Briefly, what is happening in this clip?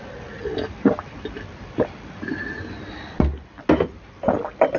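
Close-miked eating sounds: chewing with wet mouth clicks and smacks.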